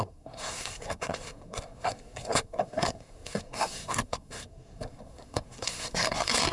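Cardboard retail box being opened and handled by hand: irregular scraping, rustling and small clicks of the cardboard flap and packaging, with a louder scrape near the end.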